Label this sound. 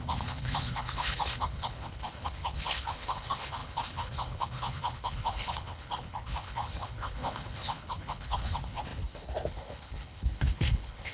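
dog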